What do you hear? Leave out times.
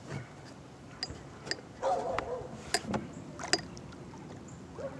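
Electric trolling motor driving a plastic kayak.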